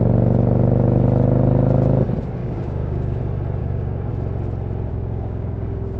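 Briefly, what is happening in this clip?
2022 Indian Challenger V-twin running through a Dr Jekill & Mr Hyde exhaust while riding.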